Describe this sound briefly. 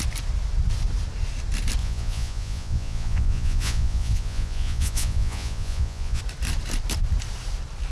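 A Scandi-ground bushcraft knife shaving long curls off a wooden stick in repeated short scraping strokes: a feather stick being carved.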